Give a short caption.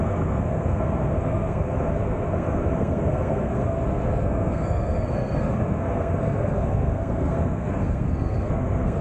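Motorcycle engine droning at a steady cruise, mixed with wind and tyre noise, recorded from on the bike.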